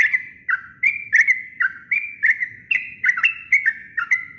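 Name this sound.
bulbul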